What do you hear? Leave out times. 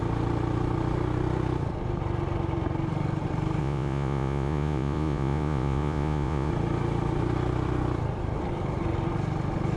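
Trailmaster Hurricane 200X mini bike's single-cylinder gas engine running steadily under way, its note dipping briefly a few times as the throttle eases off.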